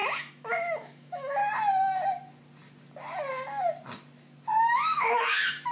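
Baby fussing in a series of about five short, high-pitched whiny cries with pauses between them. The last cry, about four and a half seconds in, is the longest and loudest, with a strained, breathy edge.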